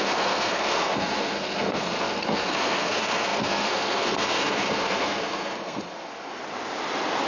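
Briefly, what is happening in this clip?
Heavy rain falling on a car's windshield and roof, heard from inside the car, with three sharp taps.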